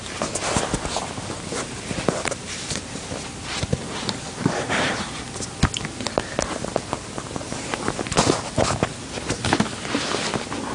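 Hands opening an iPad 2's retail box: scattered clicks, taps and rustling of cardboard and plastic packaging, with one sharper click about halfway through.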